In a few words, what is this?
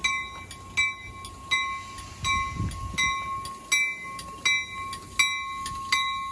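train bell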